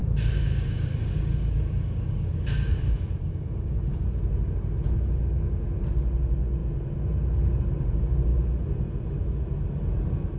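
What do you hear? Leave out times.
Volvo B7TL bus engine, a seven-litre six-cylinder diesel, heard from the upper deck.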